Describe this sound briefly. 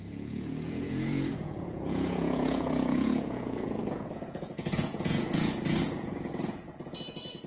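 Two small motor scooters, one a red CFMoto 150 Glory, riding up and into the shop.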